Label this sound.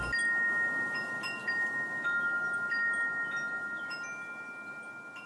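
chimes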